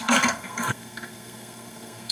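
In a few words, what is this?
tools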